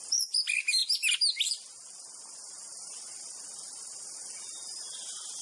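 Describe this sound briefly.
White-rumped shama singing.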